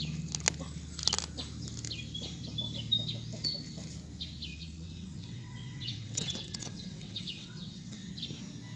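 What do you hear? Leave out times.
Cat chewing and tearing at a dead zebra dove, making irregular clicks and crunches. Small birds chirp repeatedly in the background over a low steady hum.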